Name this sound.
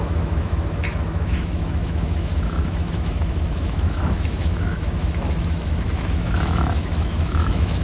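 bison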